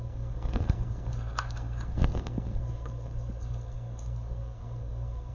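Light clicks and crackles of a thin clear plastic snack tray being held and turned in the hands, mostly in the first half, over a steady low hum.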